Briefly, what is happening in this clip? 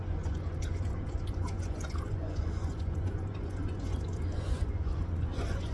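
Bare fingers mixing and squeezing rice with curry gravy on a plate: irregular wet squelches and short sticky clicks.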